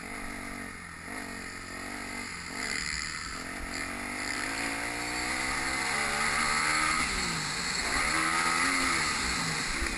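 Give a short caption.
Kawasaki KX250F four-stroke single-cylinder motocross engine heard from on board while riding, revving up and down repeatedly as the throttle opens and closes.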